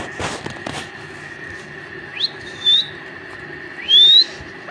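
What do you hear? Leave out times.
Pet parakeet whistling: scattered short rising whistles and glides.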